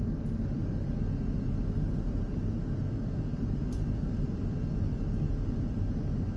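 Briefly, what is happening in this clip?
Steady low hum and rumble heard inside a tram's passenger cabin while the tram stands at a stop.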